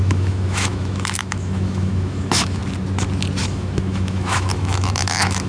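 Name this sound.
cardboard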